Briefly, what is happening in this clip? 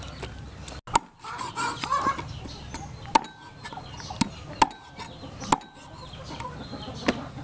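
Water splashing and sloshing as skinned frogs are rubbed and rinsed by hand in a plastic basin, with chickens clucking in the background.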